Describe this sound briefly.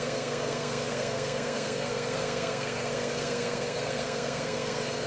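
A small engine running steadily.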